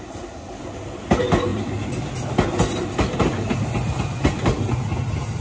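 Gakunan Railway electric train passing close by: a low rumble that swells about a second in, with a run of sharp clacks as its wheels cross the rail joints.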